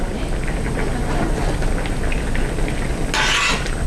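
A metal ladle stirring and scooping tteokbokki simmering in a pan on a portable gas burner, with light clinks of the ladle against the pan over the low bubbling. Near the end there is a brief louder scrape.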